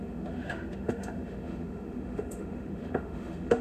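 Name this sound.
spatula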